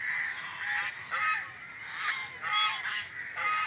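A large flock of domestic geese honking, many short calls overlapping one another without a break.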